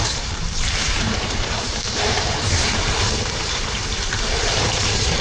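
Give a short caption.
Beef and vegetable skewers sizzling over the open flames of a grill: a steady rush of fire and spitting fat, with a few sharp crackles.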